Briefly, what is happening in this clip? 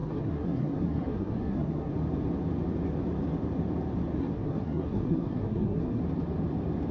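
Jet airliner cabin noise at cruise: a steady, deep rush of engine and airflow sound heard from inside the cabin.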